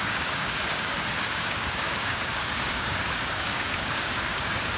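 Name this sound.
rain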